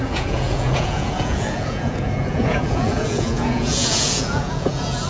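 Background voices chatting over a steady low rumble, with a short burst of hiss about four seconds in.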